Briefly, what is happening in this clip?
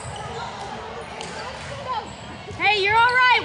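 Youth volleyball game in a gym: girls' voices calling and chattering over scattered ball hits and thuds on the court.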